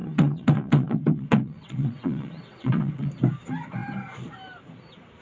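A quick run of about eight sharp knocks in the first second and a half, then a rooster crowing once about four seconds in.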